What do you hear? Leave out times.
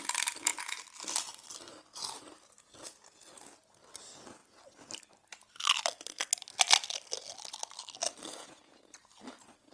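Two people biting into and chewing crisp fried crackers.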